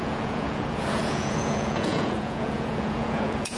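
Steady workshop hum, with a brief hiss of air about half a second in and two sharp metallic clicks, from the hex socket and ratchet being worked on the tight transaxle drain plug.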